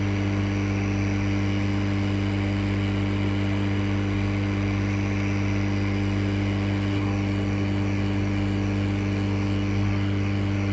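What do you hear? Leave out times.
Hot air rework station running steadily while it heats a replacement IC on an engine ECU board to reflow its solder: a constant electrical hum with an airflow hiss.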